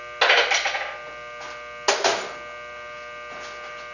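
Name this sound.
boring mill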